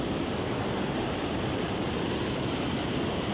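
A small mountain stream rushing over a rocky cascade into a pool: a steady wash of running water.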